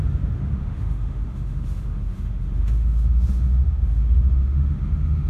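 2002 Ford F-350's 7.3-litre Power Stroke turbo-diesel V8 running, heard from inside the cab as a deep rumble with a faint steady whine above it. The rumble swells for a couple of seconds about three seconds in.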